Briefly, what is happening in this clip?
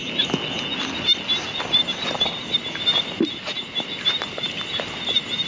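Insect chorus, a steady high trill that pulses quickly, with scattered short clicks and rustles of footsteps through grass.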